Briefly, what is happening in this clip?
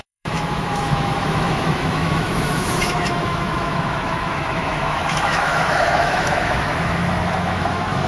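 Engine hum and tyre noise heard inside a pickup cab while driving on a highway. The engine note steps up and down a couple of times. It is preceded by a quieter outdoor hiss with faint regular ticking and a brief dropout where the footage cuts.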